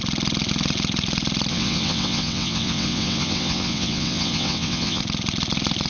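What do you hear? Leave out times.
Maytag Model 72D twin-cylinder two-stroke engine running steadily with a rapid, even beat.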